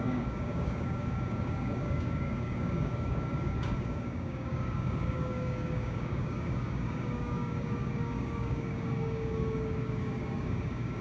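Denver RTD light rail train running, heard from inside the car: a steady rumble of wheels on track with a faint whine that slowly falls in pitch in the second half, and one brief click about three and a half seconds in.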